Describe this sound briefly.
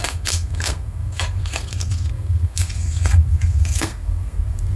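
A plastic trading-card pack wrapper being torn open and crinkled by hand, a long run of sharp rips and crackles.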